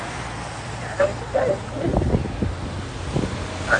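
Lead escort motorcycles approaching slowly, a low steady engine rumble that builds from about halfway through, with faint voices of onlookers and wind on the microphone.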